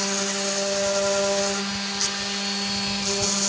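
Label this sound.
orbital sander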